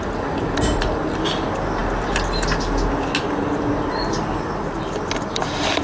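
Cats chewing dry kibble: scattered crisp crunches and clicks, with one sharper click a little before the end.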